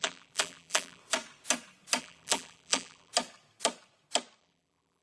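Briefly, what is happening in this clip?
Hammer driving a nail into a wooden pole rail.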